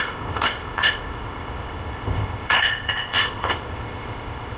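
Small metal spoon clinking and scraping against a plate as spice powder is tipped into the pot: three sharp clinks in the first second, then another quick run of clinks about three seconds in.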